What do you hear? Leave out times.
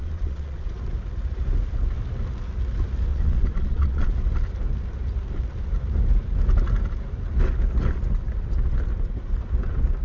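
Torrential rain drumming on the roof of a car as it drives, heard from inside the cabin, over the car's running engine.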